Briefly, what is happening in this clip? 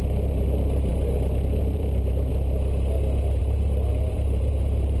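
Cessna 152's four-cylinder Lycoming piston engine and propeller running steadily at low power, heard from inside the cabin as an even, loud low hum.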